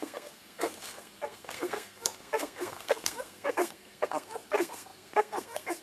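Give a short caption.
A litter of two-week-old miniature labradoodle puppies nursing.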